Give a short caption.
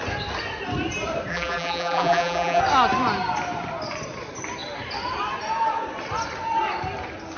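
Basketball game sounds in a large gym.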